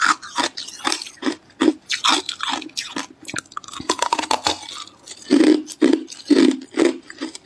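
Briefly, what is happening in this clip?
A person biting and chewing hard ice close to the microphone.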